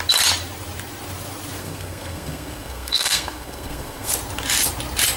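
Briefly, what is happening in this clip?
Hairdressing scissors snipping through wet hair: sharp snips at irregular intervals, several in close pairs, with quieter clicks in between.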